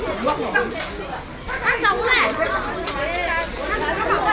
Zhaozhou Road, Shanghai - Walking on the street
Walking through the old neighborhoods, Walking on the street, About to be completely demolished the old community, Binaural recordings, Zoom H6+ Soundman OKM II